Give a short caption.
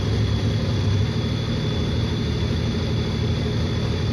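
Pulling tractor engine running steadily without moving off.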